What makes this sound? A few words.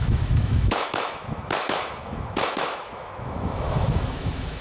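pistol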